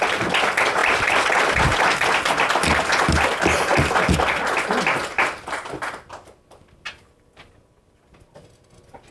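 Audience applause with many hands clapping, starting abruptly and dying away after about six seconds, followed by a few faint knocks.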